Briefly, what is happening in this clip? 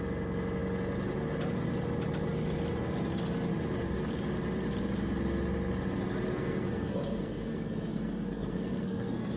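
MAN NL223 city bus's diesel engine running under way, heard from inside the passenger cabin.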